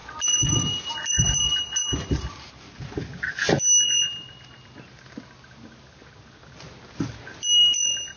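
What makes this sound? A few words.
footsteps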